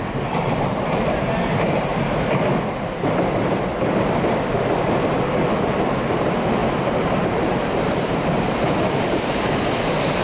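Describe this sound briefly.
Shinkansen bullet train pulling into a station platform and running close past.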